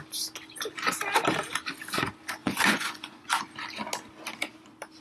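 Plastic and cardboard toy packaging being worked apart by hand: irregular crinkling, rustling and crackling, with a sharper crack about three seconds in.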